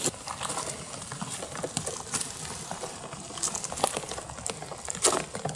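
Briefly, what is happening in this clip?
Rustling of grass and crackling of twigs under the Mammotion Luba 2 AWD robotic mower as it pushes over a branch-strewn lawn.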